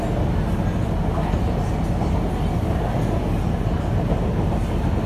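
Siemens C651 metro train running, heard from inside the carriage: a steady low rumble from the wheels and running gear on the track.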